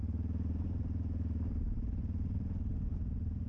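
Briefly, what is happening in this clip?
Dual-sport motorcycle engine running steadily at low to moderate revs, its note rising and falling a little with the throttle, over the rumble and crunch of tyres on a loose gravel track.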